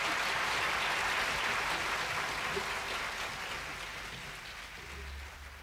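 Audience applauding, the clapping fading steadily away toward near silence by the end.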